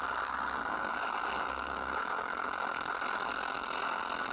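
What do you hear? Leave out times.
Woofer driven by a homemade CD6283 amplifier on a 9 V battery, playing audio from a phone as a dense, steady sound without clear notes.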